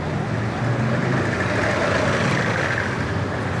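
City street traffic noise, a steady wash of passing vehicles that grows a little louder after the first second.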